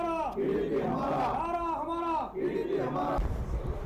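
A group of men shouting a slogan in unison, the same short call repeated about every two seconds.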